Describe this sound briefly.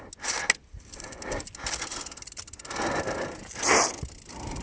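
Mountain bike riding over a leaf-covered dirt singletrack: irregular clicks, rattles and scrapes from the bike and the tyres on leaves and roots.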